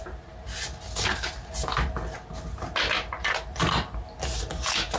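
Paper prop-money bills rustling and flicking as they are counted and shuffled by hand, a string of short, irregular crisp rustles.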